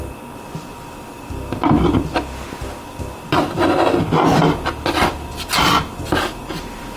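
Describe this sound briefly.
A phone in a plastic case is set down and shifted about on a wooden tabletop.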